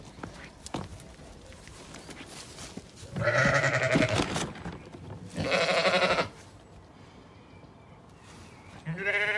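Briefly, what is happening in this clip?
Zwartbles sheep bleating, five separate calls.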